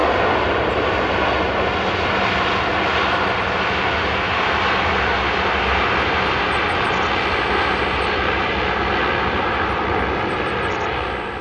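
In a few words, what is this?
airplane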